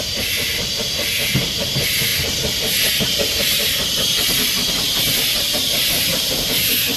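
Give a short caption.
SECR P class tank locomotive No. 323 'Bluebell' working a train past.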